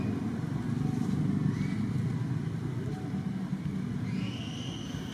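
Steady low rumble of a running vehicle engine or traffic, with a steady hum near the end. About four seconds in, a high, drawn-out call rises and then holds for a second and a half, and shorter high rising notes come earlier.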